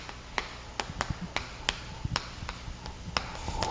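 Chalk tapping and scraping on a chalkboard as characters are written: an irregular run of short, sharp clicks, a few a second.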